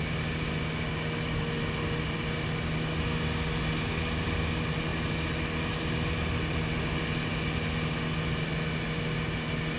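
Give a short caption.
A 1961 Piper PA-22-108 Colt's four-cylinder Lycoming O-235 engine and propeller droning steadily in cruise flight, heard from inside the cabin.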